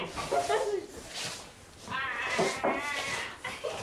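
High-pitched wordless human vocalizing: several short voiced calls whose pitch wavers and bends, with a bleat-like quaver.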